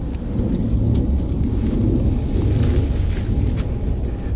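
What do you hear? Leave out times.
Wind rumbling on the microphone of a camera on a moving bicycle, over the noise of tyres rolling on packed dirt and dry leaves. Short clicks and rattles come from the bike running over the rough trail.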